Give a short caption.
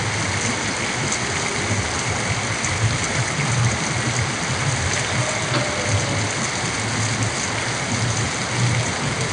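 Steady outdoor ambience.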